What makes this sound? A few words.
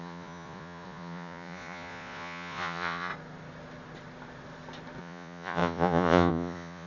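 cabinet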